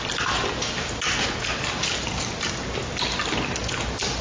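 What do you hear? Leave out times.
Close-up chewing and crunching of loaded Flamin' Hot Doritos nachos.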